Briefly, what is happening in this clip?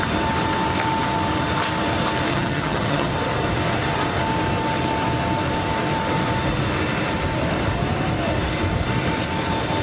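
Boeing C-17 Globemaster III's Pratt & Whitney F117 turbofan engines running on the ground: a loud, steady roar with constant high-pitched whines.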